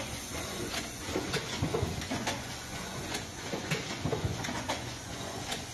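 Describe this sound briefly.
Automatic card hot-stamping machine running: a steady mechanical rumble and hiss with frequent, irregular clicks and clacks.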